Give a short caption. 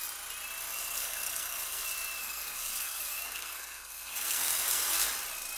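Cordless reciprocating saw with a carbide blade cutting a bevel into the cinder-block edge of a hole.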